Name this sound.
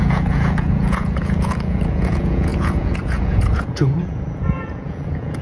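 chewing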